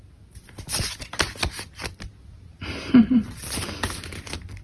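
Sheets of stiff release paper rustling and crinkling as a stack is handled and leafed through by hand, in two bouts: one about a second in and a longer one from about three seconds in.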